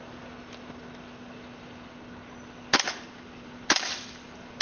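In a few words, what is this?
airsoft rifle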